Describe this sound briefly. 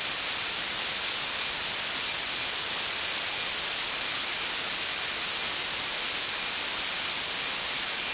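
Loud, steady static hiss that never changes, strongest in the high end, with no voice or other sound in it: the noise of a corrupted audio track.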